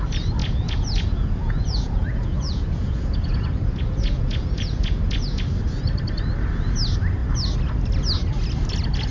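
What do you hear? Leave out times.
Wild birds calling: a busy stream of short, sharp chirps and downward-sliding whistled notes in quick runs, over a steady low background rumble.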